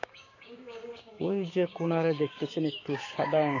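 A rooster crowing, with small birds chirping at a steady rate; a sharp click sounds just after the start.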